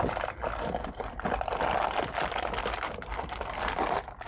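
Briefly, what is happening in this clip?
Foil blind-bag packet crinkling and crackling as it is pulled out of a cardboard box and torn open by hand.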